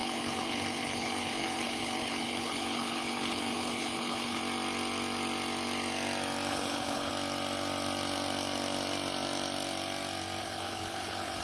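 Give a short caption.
Small petrol engine of a backpack power sprayer running.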